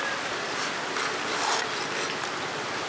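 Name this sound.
water splashing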